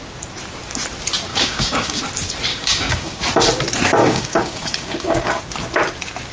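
12-day-old Alaskan Malamute puppies making short squeaks and whimpers, quiet at first and starting about one and a half seconds in, with a few sharper squeaks in the second half.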